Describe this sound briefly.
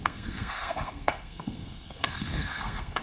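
Chalk drawing long straight lines on a chalkboard.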